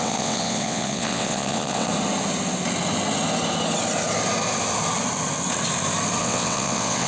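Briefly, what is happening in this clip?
Diesel tractor engine working, its speed rising and falling again and again as the tractor moves over rough ground.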